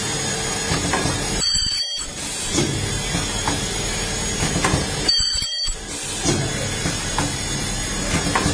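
Ultrasonic plastic welding machine running repeated weld cycles: a brief, high-pitched squeal about every three and a half seconds, twice in full and once more at the very end, each followed by a short louder swell of machine noise, over a steady mechanical background.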